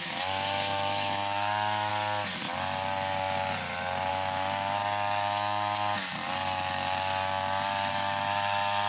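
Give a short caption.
Backpack brushcutter engine running at high speed while its blade cuts grass and ferns.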